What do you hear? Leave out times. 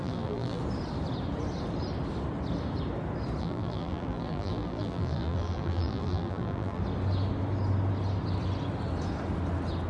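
Outdoor city ambience.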